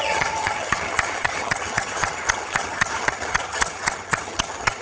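A small crowd applauding, with one person's sharp claps close to the microphone standing out at an even four or so a second.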